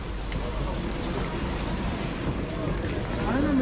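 Steady hiss of railway station platform background noise, with a faint voice near the end.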